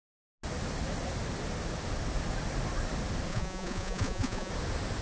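Silence for about a second, then the steady rush of a waterfall cascading over rocks, cutting in abruptly at full level.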